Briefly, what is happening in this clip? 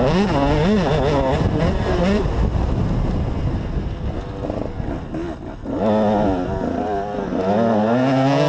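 KTM 125 SX single-cylinder two-stroke motocross engine at full throttle, its pitch climbing and dropping repeatedly through gear changes.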